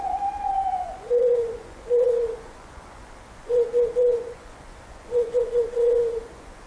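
Owl hooting: a series of low hoots, first single ones and then quick runs of two or three hoots, with a longer, higher call just after the start.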